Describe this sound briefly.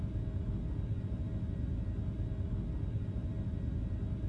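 Boeing 737-800's CFM56 turbofan engines running at takeoff thrust, heard from inside the cabin: a steady, loud rumble with a few steady hum tones above it, unchanging throughout.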